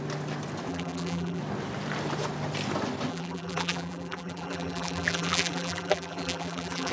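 A ship's engine runs with a steady low hum, with wind noise and scattered knocks and clanks on the steel deck.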